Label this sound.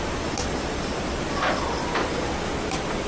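computer mouse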